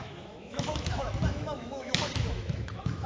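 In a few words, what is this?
badminton racket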